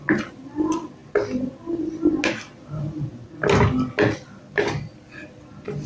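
A wooden spatula scraping and knocking against a kadai while stirring thick semolina halwa. It makes irregular soft clicks and scrapes, roughly one to two a second, with a few louder knocks in the middle.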